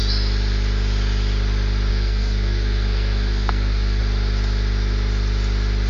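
Steady electrical mains hum with its stacked overtones under a faint even hiss, and one faint tick a little past halfway.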